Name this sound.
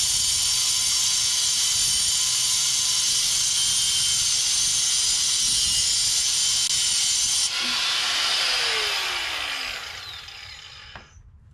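power tool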